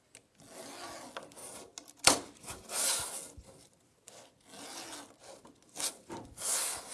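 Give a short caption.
Utility knife trimming excess screen mesh and spline along the edge of a window screen frame: several short scraping cutting strokes.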